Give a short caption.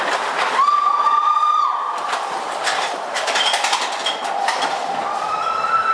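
Matterhorn Bobsleds roller-coaster sled running along its track: a steady rattling rumble with many sharp clacks.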